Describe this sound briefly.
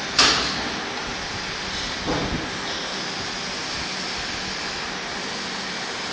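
Steady machine hiss of a workshop.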